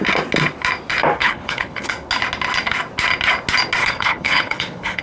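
Plastic adjustment ring of a Lido 3 hand coffee grinder being turned onto the grinder body's threads by hand: a quick run of small, irregular clicks and scrapes as the parts rub and catch.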